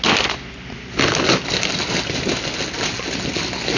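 Plastic packaging crinkling and rustling as items are handled: one sharp crinkle just after the start, then irregular crackling rustles from about a second in.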